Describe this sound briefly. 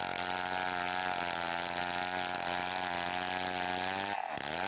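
Chainsaw running at high revs while ripping lengthwise through a log. Its engine note sags under load and recovers several times.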